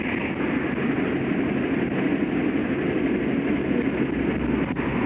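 Steady rumble of highway traffic, tyres and engines of vehicles passing in the interstate lanes.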